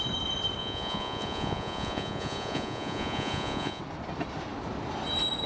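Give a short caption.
Freight cars of a slow-moving Union Pacific train rolling past: a steady rumble of wheels on the rails, with several brief high-pitched wheel squeals.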